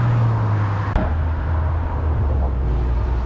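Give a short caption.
Steady outdoor traffic noise: a low hum of vehicle engines and tyres on the road.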